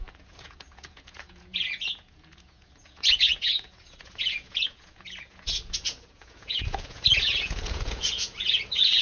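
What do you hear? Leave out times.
A flock of budgerigars chirping: many short, high chirps one after another throughout.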